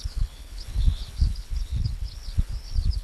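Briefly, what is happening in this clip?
Birdsong: a continuous run of high chirps, short sweeps and brief trills, under low gusts of wind rumbling on the microphone.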